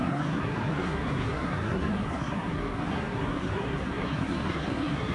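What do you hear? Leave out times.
Steady low rumble and hum of railway station ambience, with a few faint, short, high chirps scattered through it.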